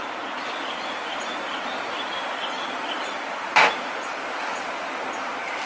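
A ceramic mug set down on a table with one sharp knock about three and a half seconds in, over a steady faint background hiss.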